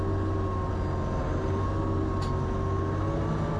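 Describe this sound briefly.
Sherp amphibious ATV's diesel engine running under way, heard from inside the cabin.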